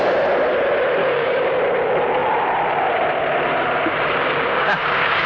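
Steady noise of vehicles driving fast on a road, swelling and easing off over a few seconds, with a short click about four and a half seconds in.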